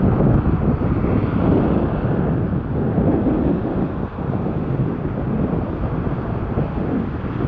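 Airbus A380 airliner on final approach with its landing gear down: the steady rumble of its four turbofan engines, mixed with wind buffeting the microphone.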